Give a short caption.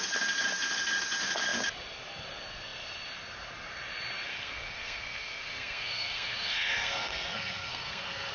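Home-built 3/4-inch scale Heisler live steam locomotive running on compressed air: a loud steady hiss of exhausting air with a steady whine, a fast regular ticking and a few irregular knocks. It is still running somewhat rough, which the builder thinks the axle-driven feed water pump, the rod adjustments or the valve eccentric timing may need adjusting to cure.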